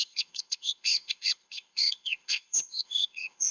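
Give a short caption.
Long-tailed shrike singing in full voice.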